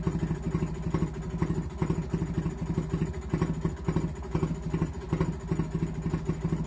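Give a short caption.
1935 Villiers WX11 single-cylinder stationary engine running steadily, an even rapid beat of firing strokes at a constant speed.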